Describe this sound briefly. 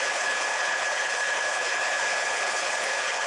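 Handheld hair dryer running steadily, a blowing rush of air with a whine of several steady tones from its fan motor.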